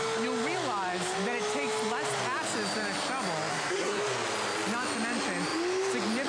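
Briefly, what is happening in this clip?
Earthwise 12-amp corded electric snow shovel running as it clears heavy snow. The motor's pitch sags and climbs back again and again as it pushes into the snow and throws it.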